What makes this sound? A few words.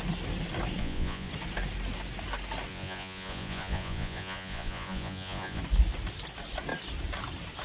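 thunder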